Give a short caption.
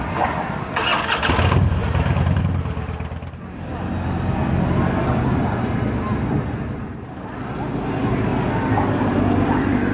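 Several motorcycles riding past one after another, their engines running and swelling louder and fading as each bike goes by, with people's voices mixed in.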